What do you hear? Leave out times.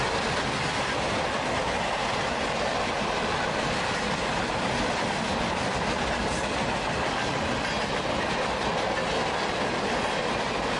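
Loud, steady rolling noise of a freight train's cars passing close by: steel wheels running on the rails under a string of boxcars, autoracks and container cars.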